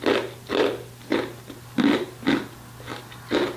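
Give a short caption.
A piece of ice being crunched between the teeth.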